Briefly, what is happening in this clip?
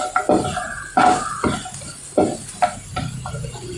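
Wooden spatula stirring cashews and raisins in a little hot ghee in a non-stick kadhai.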